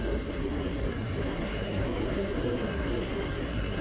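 Valparaíso Metro electric commuter train running along the track, heard from inside the carriage as a steady low rumble.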